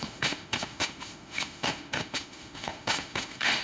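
A deck of tarot cards being shuffled by hand: a string of irregular soft clicks and slaps of cards against each other, with one louder slap about three and a half seconds in.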